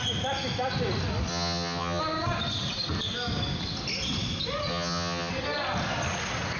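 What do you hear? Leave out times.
Live basketball game in a large gymnasium: a basketball bouncing on the hardwood court among players' voices calling out, all echoing through the hall.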